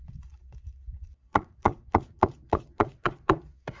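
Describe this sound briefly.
Cleaver chopping peeled garlic cloves on a wooden cutting board.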